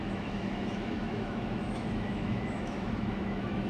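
A steady low mechanical hum over a constant wash of outdoor background noise, unchanging throughout.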